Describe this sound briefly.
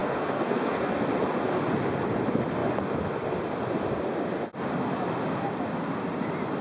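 Whitewater river rapids rushing, a loud, steady roar of churning water.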